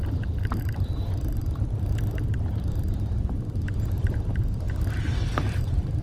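Boat motor running steadily, a low even hum, with a few light ticks over it.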